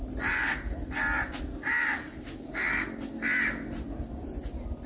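A crow cawing: five short, harsh caws in the first four seconds, the fourth and fifth close together.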